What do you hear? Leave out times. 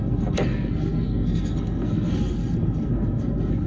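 Several sharp clicks and snaps as the clips holding the lid of a BMW Z3's plastic air filter housing are undone by hand.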